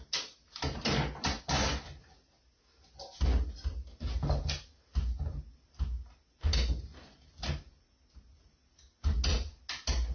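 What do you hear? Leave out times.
Irregular knocks, clunks and rattles of a three-bulb vanity light fixture being handled and fitted against the wall, in clusters with short silent gaps.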